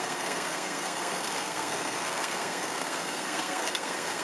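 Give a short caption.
Fire apparatus engines running steadily at the fire, a constant, unchanging noise, with indistinct voices in the background.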